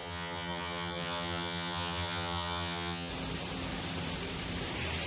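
Man-made rock waterfall, water rushing and splashing into its pool as a steady hiss. The hiss shifts slightly in tone about three seconds in and again about five seconds in.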